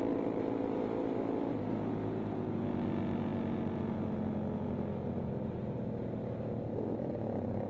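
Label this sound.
motorcycle engine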